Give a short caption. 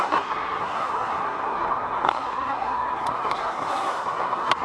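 Ice hockey play heard from the referee's helmet camera: a steady noise of skating on the ice with scattered sharp clicks and knocks of sticks, puck and skates.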